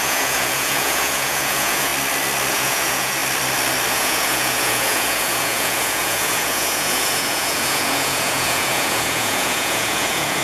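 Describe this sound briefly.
De Havilland Canada DHC-6 Twin Otter's PT6A turboprop engines running steadily at the dock, a propeller drone with a thin high turbine whine over it.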